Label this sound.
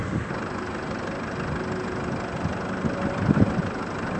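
golf shot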